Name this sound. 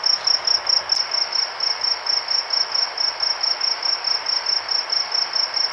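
cricket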